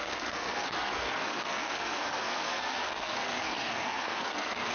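Muddy floodwater rushing across a road in a strong current, a steady, even rush of water.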